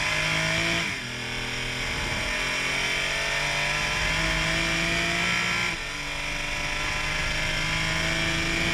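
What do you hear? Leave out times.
Porsche Cayman race car engine at full throttle.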